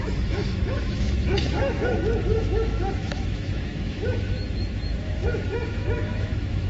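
Puppy making short, pitched whining yelps in quick runs: about five in a row, then a single one, then three more.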